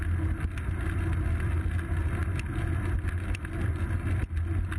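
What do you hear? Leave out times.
Steady, loud low rumble of wind buffeting and road vibration picked up by a seat-post-mounted GoPro Hero 2 as the bicycle rolls along a paved road, with scattered small clicks.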